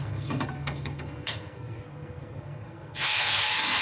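Wooden spatula scraping and stirring ghee-roasted wheat flour and sugar in a non-stick kadai, with one sharp knock about one and a half seconds in. Near the end water is poured in and hits the hot roasted flour and ghee with a sudden loud sizzling hiss that keeps on.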